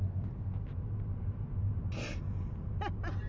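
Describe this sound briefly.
Steady low rumble of a car's road and engine noise heard from inside the cabin while driving.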